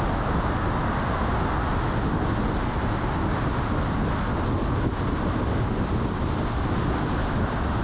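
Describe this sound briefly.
Steady road and wind noise of a car driving at highway speed.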